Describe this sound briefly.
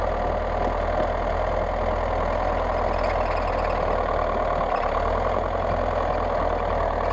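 GAZ-66 truck engine idling steadily.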